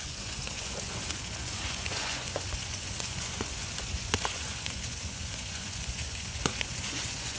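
Food sizzling on a grill over a campfire: a steady frying hiss with sharp pops every second or so.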